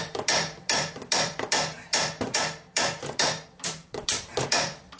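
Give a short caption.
Hammer striking a steel chisel set against a ball joint in a front control arm, metal on metal.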